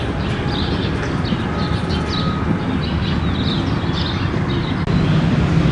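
Small birds chirping over a steady low rumble of city traffic; about four and a half seconds in, the traffic grows louder and the chirping fades.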